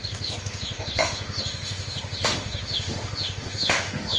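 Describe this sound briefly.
Chickens clucking in the yard, with water poured from a plastic scoop splashing over a horse's back now and then.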